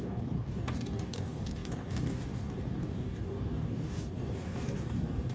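Steady low background rumble with a few faint clicks a second or two in.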